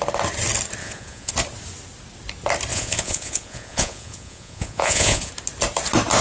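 Scattered small clicks, taps and short rustles of cardstock pieces being handled and glued down on a work table.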